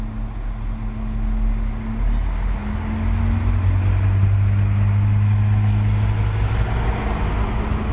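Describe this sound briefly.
Alstom Coradia LINT diesel railcar at the platform, its engine running with a steady low hum.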